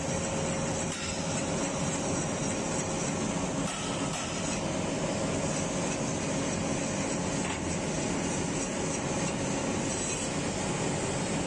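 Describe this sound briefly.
Engine of a mobile rail flash-butt welding plant running steadily: a continuous drone with a low hum.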